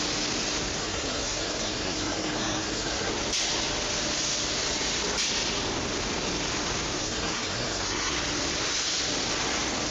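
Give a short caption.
Strippit FC1250M CNC turret punch press running with steady, loud machine noise and a low hum.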